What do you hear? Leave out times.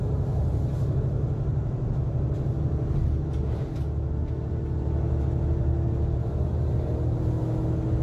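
NefAZ 5299 low-floor city bus heard from inside the cabin while driving: a steady engine and road rumble, with the engine note rising and falling as the bus speeds up and slows down.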